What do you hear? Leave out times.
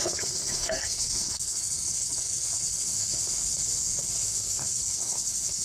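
Steady high chirring of insects, with scattered sharp knocks and taps of a knife on a wooden cutting board.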